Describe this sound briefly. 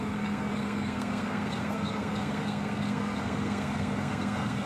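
Hydraulic excavators' diesel engines running steadily as they dig.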